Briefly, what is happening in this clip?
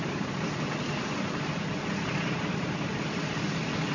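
Steady low rumble of a vehicle's engine and tyres heard inside its cabin while it drives slowly.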